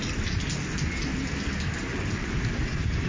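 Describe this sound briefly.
Rain on a city street, a steady hiss, with low wind buffeting on the microphone.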